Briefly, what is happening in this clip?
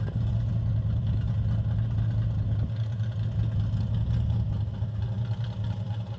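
Supercharged engine of a flame-painted Chevy Nova idling steadily with a deep, low rumble.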